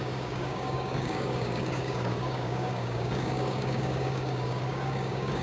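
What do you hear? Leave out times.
Komatsu crawler bulldozer's diesel engine running steadily under work.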